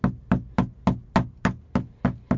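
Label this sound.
adobe wall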